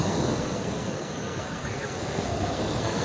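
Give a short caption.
Sea waves breaking on a pebble beach and washing up over the shingle.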